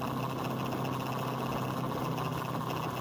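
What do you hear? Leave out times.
Motorcycle engine running at a steady cruising speed, heard from on the bike with wind and road noise.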